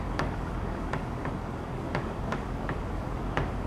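Pen tapping and clicking on an interactive display board as words are handwritten, a short sharp click with each stroke, two or three a second at uneven spacing, over a low steady hum.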